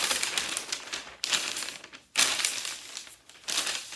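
A large sheet of paper rustling and crackling as it is unfolded and handled, in several bursts with short pauses between them.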